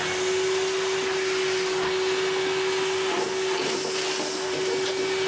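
Numatic Hetty HET200 bagged cylinder vacuum cleaner running on its 1200 W high setting: a steady motor whine over airflow hiss as the floor tool passes over carpet. A few faint clicks come from crumbs and paper scraps being sucked up.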